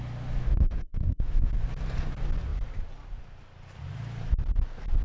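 Toyota Tacoma pickup's engine pulling in low gear as the truck crawls up over boulders. The engine works harder near the start and again near the end, with wind buffeting the microphone.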